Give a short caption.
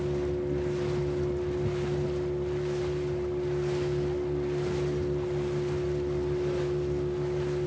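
Motor boat's engine running at a steady pitch while under way.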